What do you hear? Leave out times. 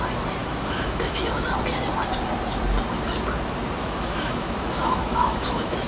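A woman whispering close to a microphone.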